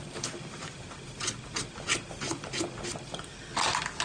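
Light clicks and rubbing from a clear acrylic stamp block being handled and wiped on a craft mat, ending in a sharper clack near the end.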